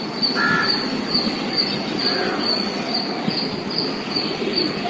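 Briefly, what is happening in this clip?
A large flock of birds calling overhead, many overlapping chirps and calls.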